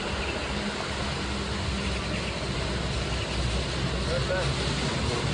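Steady outdoor background noise, with a faint distant voice about four seconds in.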